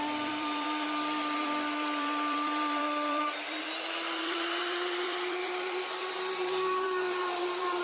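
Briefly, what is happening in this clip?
Handheld power carving tool running steadily, its motor whine over a grinding hiss.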